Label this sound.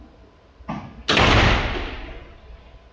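bang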